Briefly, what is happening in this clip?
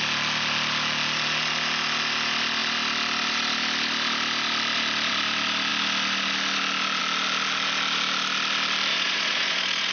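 Electric power saw cutting through a wooden boat plank, running steadily at an even pitch in one long continuous cut.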